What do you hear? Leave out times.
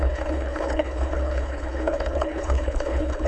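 Bike riding fast over a leaf-covered dirt trail, picked up by a handlebar-mounted camera: a continuous rumble of wind and vibration, with a steady hum under it and constant rattles and knocks from bumps.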